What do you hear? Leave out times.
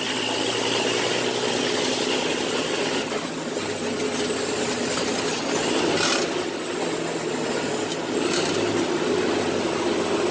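Heavy diesel truck engine running under load.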